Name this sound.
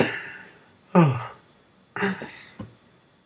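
human voice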